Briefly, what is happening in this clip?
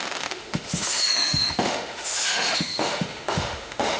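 Fireworks going off in quick succession.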